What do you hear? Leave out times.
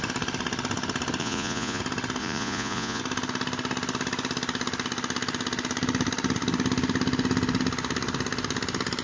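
Engine of a mud boat tiller running steadily as it works a flooded rice paddy, with a rapid even firing beat.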